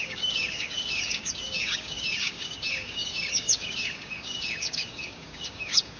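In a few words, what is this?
sparrow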